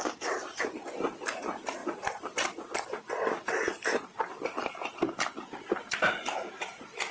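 Close-miked chewing of fried breaded food: wet lip-smacking and mouth clicks in a loud, irregular run.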